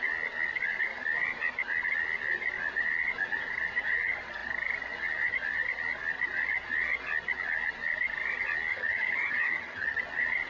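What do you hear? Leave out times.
A steady chorus of calling animals: rapid trilled calls packed closely together at one fairly high pitch, going on without a break.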